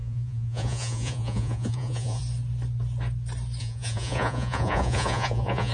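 Paper rustling and soft handling noise as a page of a paperback picture book is turned, with a few light knocks about four and a half to five and a half seconds in, over a low steady hum.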